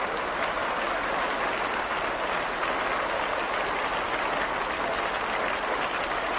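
A large crowd applauding: dense, steady clapping from many hands at once.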